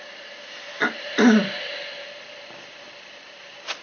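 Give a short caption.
Fabric and quilt batting being handled and smoothed on a padded table.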